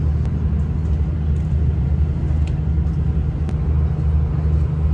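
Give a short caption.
Steady low rumble of a passenger train running along the track, heard from inside the carriage, with a few faint clicks.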